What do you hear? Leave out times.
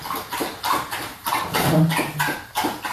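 Border collie scrabbling and digging at blankets on a couch: irregular rustles and scratches of paws and claws in fabric.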